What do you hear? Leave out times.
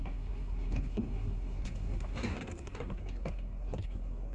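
JCB crawler excavator's diesel engine running steadily while its bucket scrapes and pries out large rocks.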